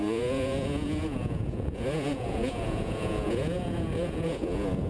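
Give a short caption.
Yamaha YZ250 two-stroke motocross bike engine under hard riding, its pitch rising and falling again and again as the rider twists the throttle and shifts, heard from a helmet-mounted camera with wind noise.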